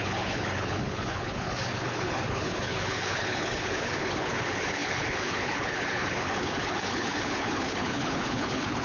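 Kubota DC70 combine harvester running steadily while cutting flattened rice: its diesel engine and the clatter of the cutter bar and threshing machinery blend into one dense, continuous mechanical noise.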